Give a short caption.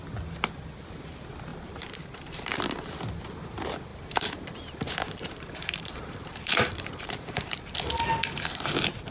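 Plastic wrap being torn and peeled off a cardboard Magic Mouse box, crinkling, with scattered sharp crackles and clicks.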